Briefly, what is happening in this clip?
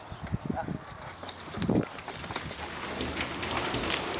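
A group of BMX bikes setting off down the track, tyres hissing on the surface, with scattered clicks and a few voices.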